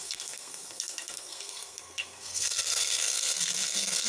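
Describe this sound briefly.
Onions and garlic frying in hot oil in an aluminium pressure cooker.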